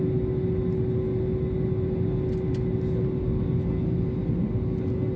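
Jet airliner's engines running steadily at taxi power, heard inside the cabin: a constant low rumble with a steady hum.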